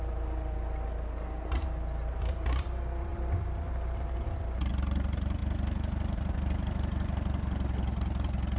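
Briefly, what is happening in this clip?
1937 Farmall F20's four-cylinder engine running through a bare exhaust stack with no muffler as the tractor is driven.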